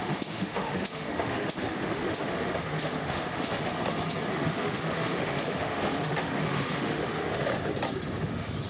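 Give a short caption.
Steam locomotive working a train past, its exhaust beats coming in a steady rhythm that grows louder and quicker as it nears, with the wheels clicking over the rails.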